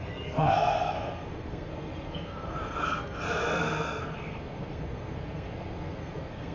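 Steady background rumble of a distant passing intermodal freight train and road traffic. Two breaths close to the microphone stand out: a loud one about half a second in and a softer, longer one around three seconds in.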